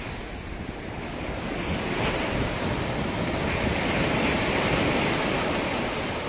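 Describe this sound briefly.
High storm-driven surf breaking and washing up the sandy beach.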